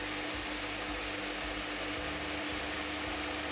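GEPETTO seed treater running steadily as it treats a batch of soybeans: its spinning disc flings the seed about inside the drum, giving a steady hum under a loud, even rushing noise.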